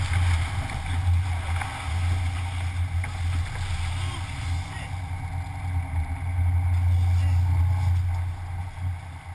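Sportfishing boat's inboard engines droning steadily, under a wash of wind and churning seawater.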